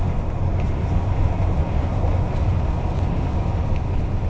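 Steady low rumble of a vehicle driving at highway speed: engine and road noise, strongest in the low drone, with an even hiss of tyres on pavement.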